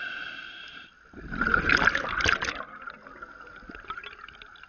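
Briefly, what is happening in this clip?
Scuba diver breathing through a regulator underwater.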